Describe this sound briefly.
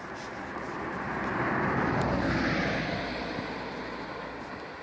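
A vehicle passing by.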